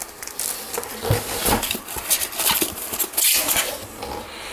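Clear plastic bag crinkling in the hands, with scattered rustles and light knocks from a cardboard box and its foam packaging being handled. The loudest rustle comes about three and a half seconds in.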